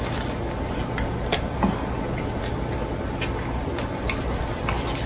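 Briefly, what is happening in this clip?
Close-up chewing of a mouthful of toasted steak and cheese sandwich: faint, scattered mouth clicks and soft crunches over a low steady hum.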